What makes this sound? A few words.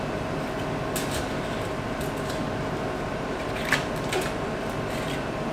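cupcake cases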